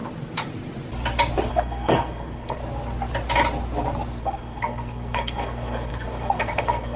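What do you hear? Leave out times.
Silicone spatula stirring caramel and cream in a stainless steel saucepan, making quick, irregular small ticks and scrapes against the pot.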